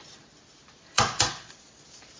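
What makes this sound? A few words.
eggshell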